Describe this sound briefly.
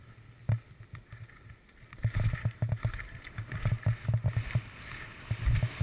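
Skis sliding and scraping over packed snow, with wind buffeting an action camera's microphone in low rumbling thumps.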